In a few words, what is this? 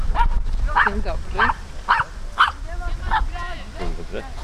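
dog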